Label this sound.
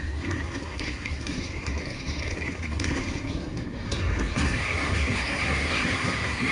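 toy train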